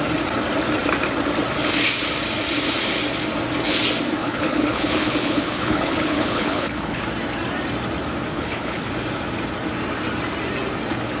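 Coin-operated laundromat washing machines running with a steady hum. Water rushes in three spurts, about one and a half, three and a half and four and a half seconds in, as a machine fills.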